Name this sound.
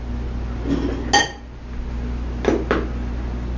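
fork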